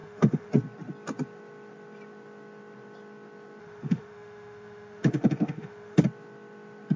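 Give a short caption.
Typing on a computer keyboard.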